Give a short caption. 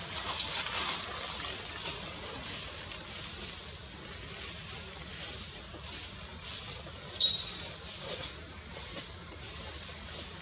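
A steady high-pitched drone, typical of cicadas in tropical forest, fills the background. A few brief high squeals cut through it.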